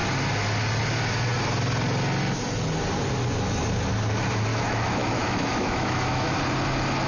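The V8 7.3 IDI diesel of a 1987 International bus running under way, heard from the cab: a steady engine hum whose note changes briefly about two and a half seconds in.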